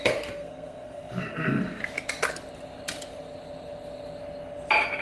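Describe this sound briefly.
Scattered clinks and taps of a metal can and utensils against a stainless steel mixing bowl as canned green chilies are tipped in.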